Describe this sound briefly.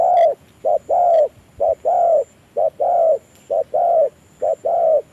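Spotted dove cooing.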